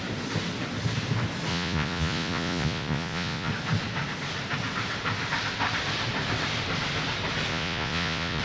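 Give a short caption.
Steam locomotive passing.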